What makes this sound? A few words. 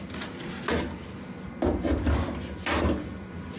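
washing machine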